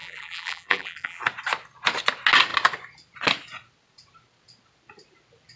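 Plastic DVD case being handled and opened to get at the disc: a run of sharp clicks and cracks in the first four seconds, the loudest about two and a half seconds in.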